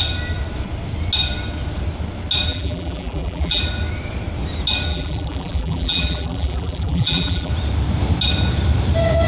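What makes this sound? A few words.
crossing bell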